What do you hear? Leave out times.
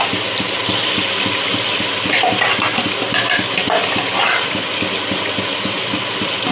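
Onion paste frying in oil in a metal pot: a steady sizzle with scattered crackles.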